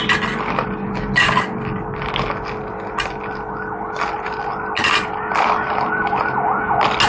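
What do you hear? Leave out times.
Ice cubes clinking and knocking in scattered clicks as they are tipped from a steel bowl into a glass jug of blended cucumber juice.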